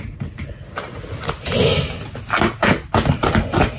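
A deck of oracle cards being picked up and shuffled by hand: a soft sliding rustle about one and a half seconds in, then a run of quick, sharp clicks as the cards slap together.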